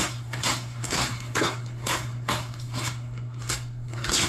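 Plastic mailer bag and wrapping crinkling in a string of short crackles as hands dig into the package and pull an item out, over a steady low hum.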